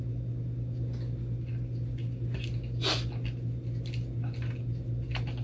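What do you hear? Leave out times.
Small clicks and rustles of small metal dialysis-machine parts and O-rings being handled at a clear plastic parts tray.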